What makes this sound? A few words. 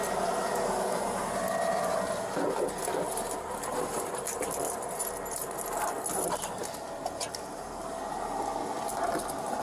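patrol car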